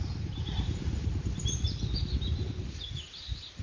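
Small birds chirping over a low rumble that drops away about three seconds in.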